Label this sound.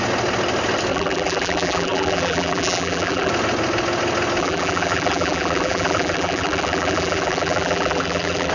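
engine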